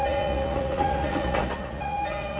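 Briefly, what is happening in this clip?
JR East E231 series train's door-closing chime sounding in repeated short tones.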